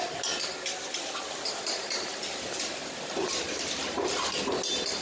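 Metal clanks and clinks of iron karahi woks, lids and utensils being handled, irregular knocks several times a second over a steady hiss, the loudest about three and a half seconds in.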